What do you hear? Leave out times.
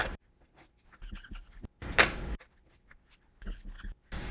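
A marker writing on small cards and the cards being set down on a tabletop, heard as a few short, separate scrapes and taps.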